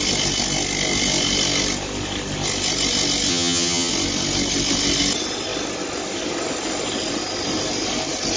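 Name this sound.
bench grinder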